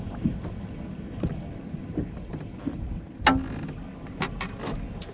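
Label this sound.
boat on water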